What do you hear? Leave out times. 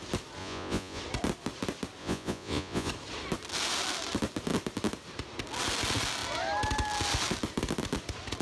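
Aerial fireworks bursting in a dense, continuous barrage of bangs and crackles.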